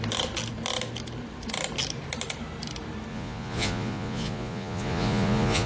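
Piston ring compressor being worked around a piston, its ratchet clicking in a handful of separate, irregular clicks.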